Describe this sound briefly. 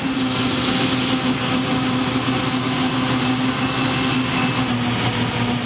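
Heavy farm machinery running steadily: a self-propelled forage harvester chopping maize into a silage trailer pulled alongside by a John Deere 7280R tractor, the engines holding a steady hum.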